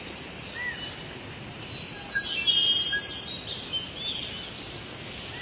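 Songbirds singing and calling over a steady hiss, with a loud run of rapid chirping about halfway through.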